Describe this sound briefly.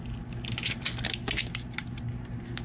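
Hand handling noises: scrapes, clicks and rustles as a small plastic battery charger with Velcro pads is pressed onto a fuse box lid and its wires are handled.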